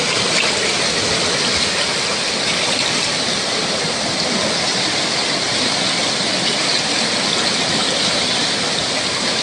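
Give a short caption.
Fast-flowing river rushing over rocks in whitewater rapids: a steady, unbroken roar of water, with a few short sharp clicks here and there.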